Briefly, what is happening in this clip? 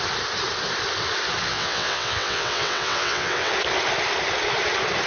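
Water from a fountain's rows of vertical jets splashing and falling back into the basins: a steady, loud rushing hiss.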